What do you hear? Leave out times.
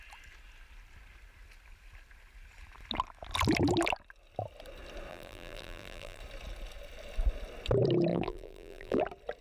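Sea water splashing and sloshing around a snorkeler's action camera.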